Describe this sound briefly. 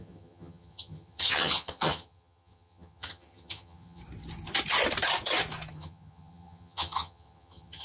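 Blue duct tape being ripped off the roll in a series of sharp, loud tears, about seven in all.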